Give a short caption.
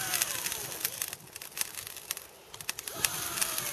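A man blowing hard onto glowing charcoal in a stone grill to fan the embers. There are two long breaths of rushing air, each with a faint whistle that falls in pitch, and scattered crackling clicks throughout.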